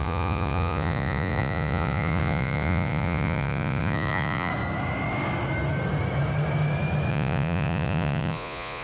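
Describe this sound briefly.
Small jet turbine engine on a test stand starting up: a whine that rises steadily in pitch as it spools up, over a loud rushing exhaust noise. A steady run follows, with high whines over the rush.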